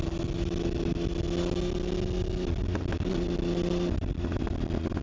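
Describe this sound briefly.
Triumph Speed Triple's three-cylinder engine heard from onboard, its pitch rising and falling again and again as it accelerates, shifts and slows.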